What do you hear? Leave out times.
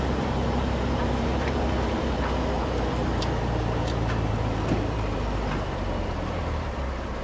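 Peterbilt 362 cabover's Caterpillar 3406B diesel pulling a lowboy trailer at low speed, its engine note dropping and climbing again several times through gear changes.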